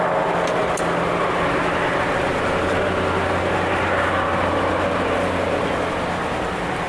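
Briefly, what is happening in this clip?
Train running.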